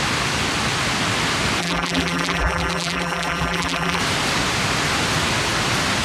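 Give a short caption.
Mountain stream rushing steadily over rocks and riffles, an even hiss of flowing water with no breaks.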